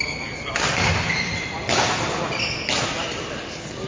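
Badminton racket strikes on shuttlecocks, three sharp hits about a second apart, with rubber-soled shoes squeaking and feet thudding on the wooden court floor. The hall rings after each hit.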